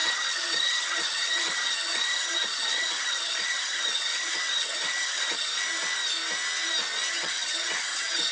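Electric tipping mechanism of a scale RC tipper truck running as the tipper bed lowers: a steady high motor and gear whine with a regular tick about two to three times a second.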